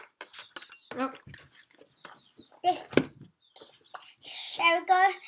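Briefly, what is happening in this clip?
Small clinks and taps of straws and paint pots on a table.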